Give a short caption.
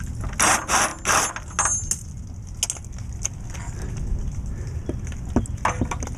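Small drill spinning a socket in short bursts, loosening the nuts on exhaust pipe clamps, with metal clicks and clinks between. The bursts come in three groups.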